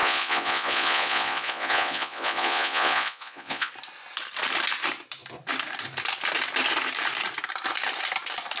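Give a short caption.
LEGO set packaging being opened and handled: plastic and cardboard crinkling and tearing, with scattered clicks.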